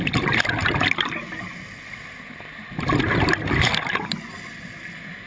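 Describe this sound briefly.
Scuba regulator exhaust bubbles heard underwater.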